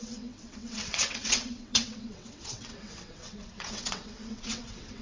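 Pages of spiral notebooks being flipped and pressed together by hand: a series of short, crisp paper rustles and flaps, about five in all, with gaps between them.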